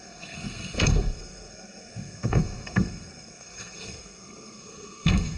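Sliding side window of a truck camper shell being worked along its track, with a sharp knock about half a second in, two more near the middle and another near the end.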